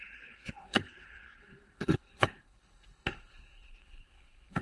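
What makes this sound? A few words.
knife chopping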